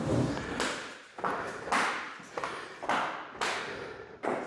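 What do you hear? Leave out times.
Hard plastic Swisstrax interlocking garage floor tiles being laid down and snapped together.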